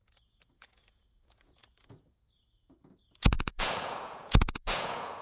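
Thompson 1928 submachine gun in .45 ACP firing two short full-auto bursts, the first about three seconds in and the second a second later, each trailing off in a long echo. Before the bursts there is only faint ticking.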